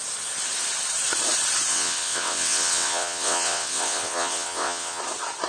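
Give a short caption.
Chicken masala frying in a large kadai, stirred with a metal spoon that clicks and scrapes against the pan.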